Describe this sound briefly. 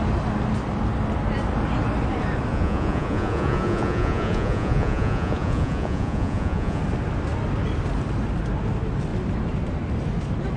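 Steady city-street background: a constant low rumble of road traffic, with faint, indistinct voices of passers-by.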